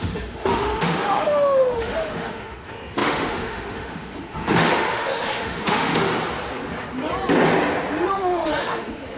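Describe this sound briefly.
Squash rally: the ball struck by rackets and smacking off the walls and glass.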